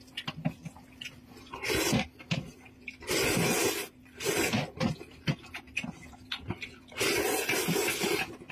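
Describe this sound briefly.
A person slurping noodles from a steel pot in several long noisy sucks, chewing between them. Chopsticks click against the metal pot throughout.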